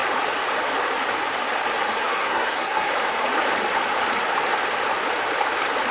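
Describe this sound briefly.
Steady rush of a flowing stream.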